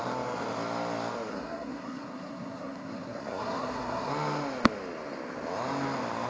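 Druzhba two-stroke chainsaw revving up and dropping back three times, with two sharp clicks in the second half.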